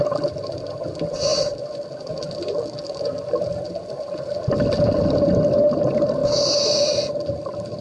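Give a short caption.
Scuba diver breathing through a regulator underwater.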